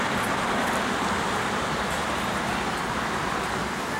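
Steady motor-vehicle noise: an even rumble and hiss with no breaks.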